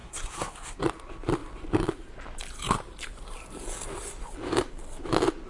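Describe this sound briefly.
Crushed ice being chewed and crunched between the teeth, close to a clip-on microphone: a dense, continuous run of sharp crackling crunches.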